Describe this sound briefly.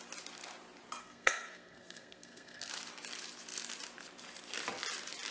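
Plastic bag of rice flour crinkling and rustling in irregular bursts as it is handled and tipped, with a few sharp knocks.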